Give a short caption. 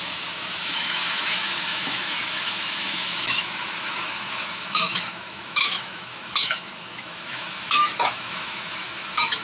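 Sliced bitter melon sizzling in oil in a stainless-steel wok as a metal spatula stirs it, scraping and clinking against the pan.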